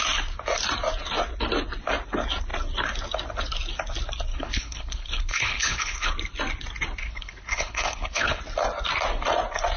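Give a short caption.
A young macaque biting and chewing crisp dried fruit and vegetable chips, with irregular sharp crunches.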